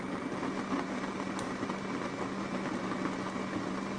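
Countertop electric blender running steadily, blending a thick mix of papaya, prunes, ground flaxseed and orange juice, with a constant low hum under the motor noise.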